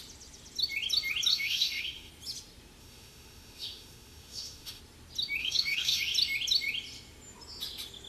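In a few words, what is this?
songbird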